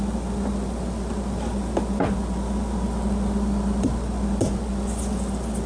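Four short, sharp handling clicks, the loudest about two and four and a half seconds in, over a low steady hum.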